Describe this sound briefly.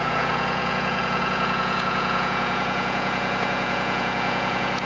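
Cummins ISB 6.7-litre straight-six turbo diesel of a 2013 Blue Bird Vision school bus idling steadily, heard from inside the cab.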